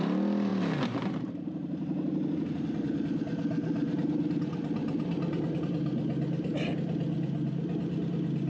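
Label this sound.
car engine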